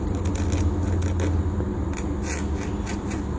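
Fingers rubbing and gripping a freshly turned hot-rolled steel bar, giving light scratching and scattered ticks over a steady low hum.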